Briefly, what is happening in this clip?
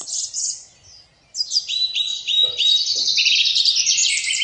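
Young Alexandrine parakeet chattering in bouts of rapid, high chirps and trills.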